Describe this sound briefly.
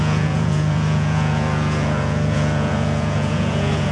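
Two-stroke chainsaw running near full throttle.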